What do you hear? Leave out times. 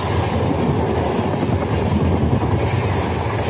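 Express train hauled by an electric locomotive passing at full speed: a loud, steady rush and rattle of wheels on the rails.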